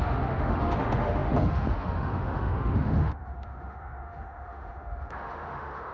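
Road traffic on the George Washington Bridge, a loud steady rush and rumble, cutting off abruptly about three seconds in to a much quieter outdoor background with faint distant traffic.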